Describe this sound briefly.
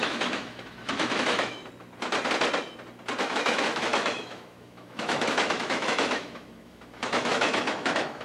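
Santa Fe piggyback freight train passing close by.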